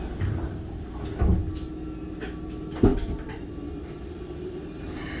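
Interior of a standing Keikyu 600 series electric commuter car: a steady low hum from the car's equipment, broken by two dull knocks about one and a half and three seconds in.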